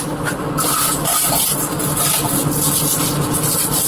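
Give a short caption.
Washing up at a kitchen sink: scattered clinks and knocks of dishes and pans being handled, with scratchy scrubbing in between, over a faint steady hum.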